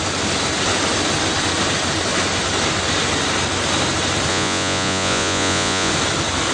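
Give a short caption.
Steady rushing hiss of compressed air from a gravity-feed spray gun spraying paint, with the steady air noise and low hum of the paint booth's ventilation underneath.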